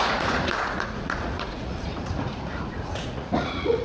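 Audience applause dying away: a few scattered hand claps in the first second and a half, then low room noise.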